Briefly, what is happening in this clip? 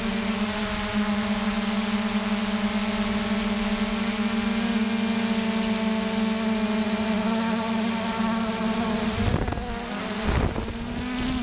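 Camera drone's electric motors and propellers giving a steady, loud buzz, close to the camera it carries.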